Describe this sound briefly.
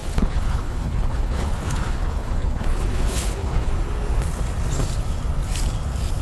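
Soil and mulch being worked by hand and shovel around a newly planted tree: scattered scraping and rustling.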